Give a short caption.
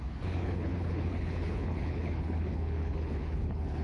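A vehicle's engine and road noise heard from inside a moving vehicle: a steady low rumble with wind buffeting the microphone.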